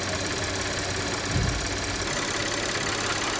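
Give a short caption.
Audi V6 TFSI engine idling steadily with its mechanical clatter, untreated before an anti-friction oil additive.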